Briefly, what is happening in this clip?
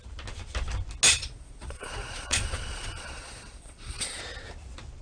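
Handling noise from a stripped AR-15 lower receiver being cleaned with a brush.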